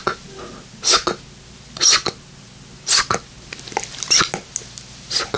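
Whispered 'sk-sk' mouth sounds made close into a binaural microphone: short hisses, each ending in a sharp click, about one a second.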